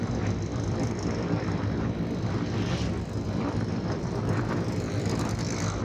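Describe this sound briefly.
Motorcycle engine running steadily at cruising speed.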